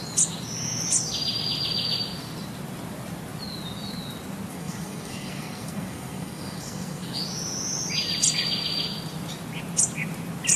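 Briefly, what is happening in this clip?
Birds chirping.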